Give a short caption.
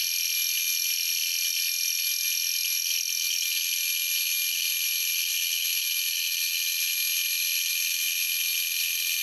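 Round column milling machine running a homemade fly cutter through a facing cut on a cast iron Cummins 5.9 exhaust manifold.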